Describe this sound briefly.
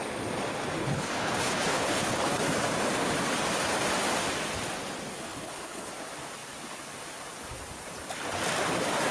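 Sea surf: waves breaking and washing in, the rushing noise swelling and fading several times, with a few abrupt jumps in level.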